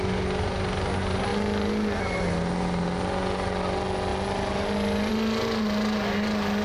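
Pulling truck's engine held at high revs under load as it drags the sled, a loud steady drone whose pitch wavers a little and lifts slightly about four and a half seconds in.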